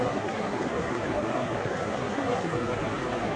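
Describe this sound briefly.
Storm-swollen floodwater rushing and churning, a steady even rush of water noise.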